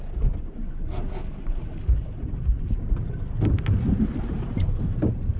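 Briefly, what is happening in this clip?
Wind buffeting the microphone and water slapping against the hull of a small boat at sea.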